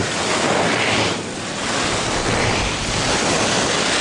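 Ski edges carving and scraping on the snow of a giant slalom course, a hiss that swells with each turn about every one and a half seconds.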